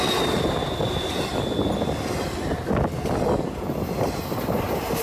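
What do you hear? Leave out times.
Intermodal freight train's double-stack well cars rolling past close by, wheels clattering steadily over the rail joints. Several brief high-pitched wheel squeals cut through the rumble.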